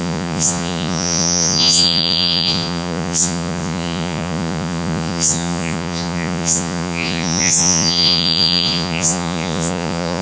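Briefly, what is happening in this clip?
Birdsong.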